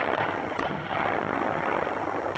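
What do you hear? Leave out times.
Aerial fireworks display: one sharp bang, a short lull.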